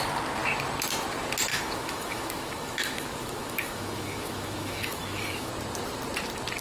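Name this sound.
cat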